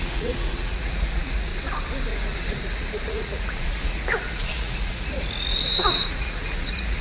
Night walk in the mountain, Frog sounds, Firefly
29 April, 20:29